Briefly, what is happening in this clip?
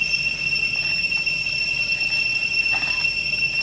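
Steady high-pitched insect drone, one unbroken whine, with scattered faint clicks and rustles.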